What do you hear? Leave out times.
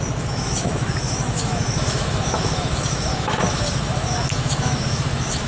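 Insects, crickets by the sound, chirping in a high, evenly repeating pattern.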